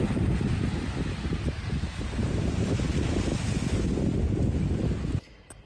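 Wind buffeting a phone's microphone at the seashore, a heavy low rumble with the wash of small waves beneath it. It cuts off suddenly about five seconds in.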